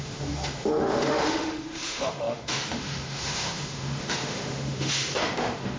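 Indistinct voices talking, over a steady low hum.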